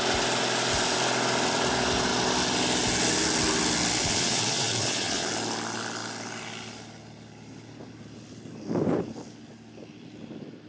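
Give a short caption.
Single-engine taildragger, a Stinson 108 or Cessna 170, at full takeoff power: engine and propeller running loud and steady as it rolls past.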